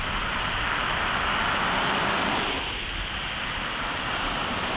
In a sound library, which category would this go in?
Sound effects > Vehicles